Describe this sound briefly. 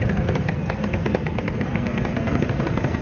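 Small motorcycle engine running at low revs over street traffic noise, with a fast, even ticking.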